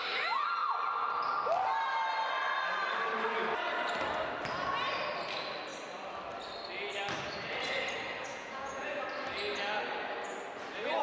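Live basketball game sound echoing in a gym: a ball bouncing on the hardwood floor, sneakers squeaking, and players' voices.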